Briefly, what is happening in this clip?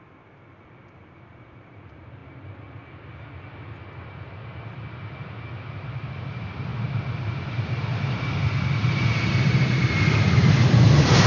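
Wide-body jet airliner taking off and passing by, its engines at takeoff power.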